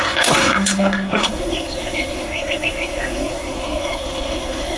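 A few short noises in the first second and a half, then birds chirping: a series of quick, repeated chirps that runs to the end.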